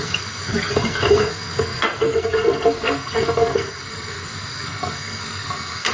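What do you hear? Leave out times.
Tap water running from a kitchen faucet into a stainless-steel sink, with light clinks of small glassware and a dropper bottle being handled.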